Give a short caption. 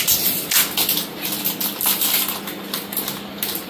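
Scattered light clicks and taps of small objects being handled.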